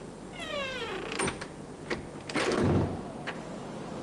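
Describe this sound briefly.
Two high squeals that glide downward in pitch.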